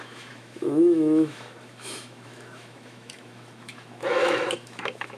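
A woman's short hummed 'mm' about half a second in, with light clicks and taps of a spoon spreading Miracle Whip on an ear of corn, and a brief noisy breath or mouth sound near the end.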